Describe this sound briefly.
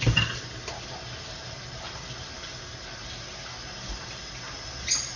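Water running steadily from a tap, with a couple of knocks and several brief high-pitched squeaks scattered through.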